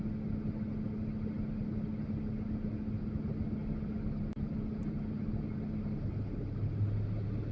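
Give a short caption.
XCMG LW500HV wheel loader's diesel engine running steadily, a low even hum over rumble.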